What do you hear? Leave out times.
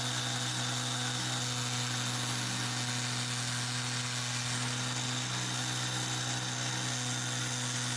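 Antique mechanical panda toy running: its small motor and gears whir steadily, without a break, as the arm dips the pipe into the bowl and raises it to blow bubbles.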